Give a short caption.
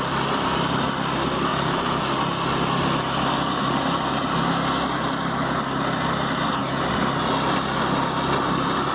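Engine of a wheat and rice reaper machine running steadily at a constant speed.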